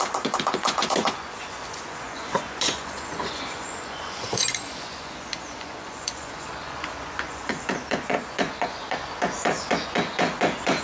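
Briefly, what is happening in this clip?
Hammer taps on a metal tool held against a seized screw in a motorcycle engine's power valve housing, trying to shock it loose.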